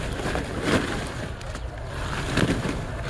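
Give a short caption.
Wet, muddy woven plastic sack being pulled open and handled, with a couple of sharp slaps.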